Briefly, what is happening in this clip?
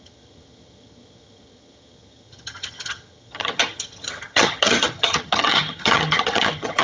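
Plastic clicks and clatter of a cassette tape being taken from its clear case and loaded into a JVC TD-W307 double cassette deck.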